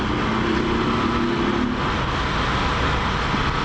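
Motorcycle engine running as the bike rides along a city street, with steady road and wind noise; the engine note fades about halfway through.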